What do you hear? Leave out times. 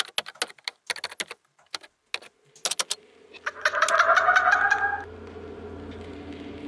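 Typing on a laptop keyboard, a run of quick clicks.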